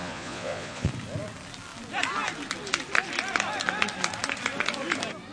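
Distant voices of players calling out across a football pitch, with a single low thud about half a second in and a quick irregular run of sharp clicks from about one and a half to four and a half seconds in.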